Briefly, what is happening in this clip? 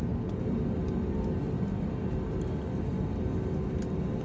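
Cabin noise of an Airbus A320neo taxiing.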